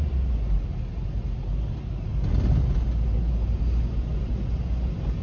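Steady low rumble of a car driving, heard from inside the cabin, with engine and tyre noise on a wet road.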